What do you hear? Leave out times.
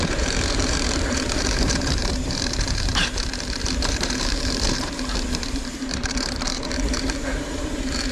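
Mountain bike riding a dirt trail: a steady rumble of tyre noise and wind on the microphone, with frequent clicks and rattles from the bike over rough ground and a steady low hum.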